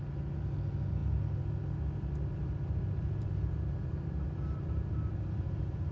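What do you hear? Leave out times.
Steady low rumble and drone of a vehicle travelling at speed, heard from inside, with a few faint steady tones above the rumble.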